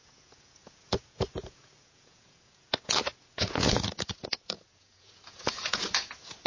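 Handling noise from a handheld recording device as it is moved about: short bursts of scraping, rubbing and taps, with quiet gaps between them.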